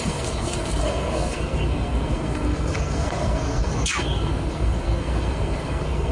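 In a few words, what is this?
horse hooves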